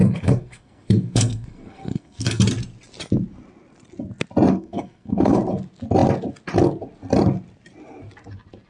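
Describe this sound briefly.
Large tailor's shears cutting through fabric.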